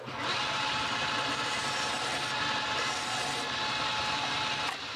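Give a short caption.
Metal lathe switched on after a click, its spindle running with a steady motor hum and whine while a hand file rasps against the spinning steel workpiece.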